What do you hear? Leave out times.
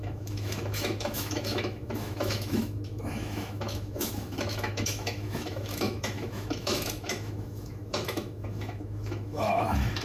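Irregular metal clinks and knocks of a wrench working the rear axle carrier bolts on a 110cc Chinese ATV while the drive chain is being tensioned. A faint steady low hum runs underneath.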